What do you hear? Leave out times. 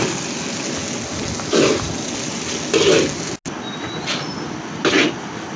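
Vegetable fried rice sizzling in a wok on a portable gas stove, with a spatula scraping and tossing it. A steady hiss runs throughout.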